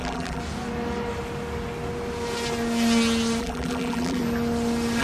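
OMPHOBBY M2 micro electric RC helicopter in flight: the hum of its direct-drive main and tail rotors holds a steady pitch, swelling louder about two and a half seconds in as it comes closer.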